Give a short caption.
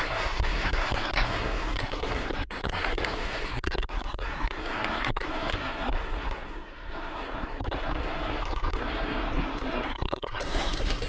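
Airbus A350's Rolls-Royce Trent XWB jet engines running as the airliner rolls along the runway during a rejected take-off.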